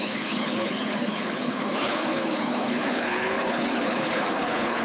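NASCAR Cup Series stock cars' V8 engines running on pit road during pit stops: loud engine noise throughout, with engine notes rising and falling as cars pass.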